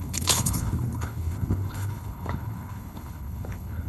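A brief jangle of keys about half a second in, over a low rumble of movement and phone handling noise, with a few fainter clicks later.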